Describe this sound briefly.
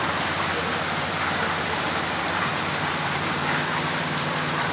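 Heavy rain pouring steadily, with a faint low steady hum underneath.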